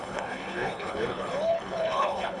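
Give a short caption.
Several voices shouting and calling at once, overlapping and indistinct, from players and people on the sideline of a rugby match.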